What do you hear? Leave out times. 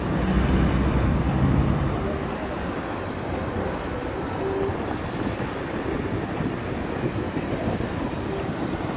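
City street traffic: cars and minibuses driving past.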